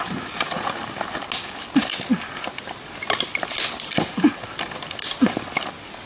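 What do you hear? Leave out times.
Dry sticks snapping and clattering as they are broken and laid down, with a small blade chopping at a stick: an irregular string of sharp cracks and knocks.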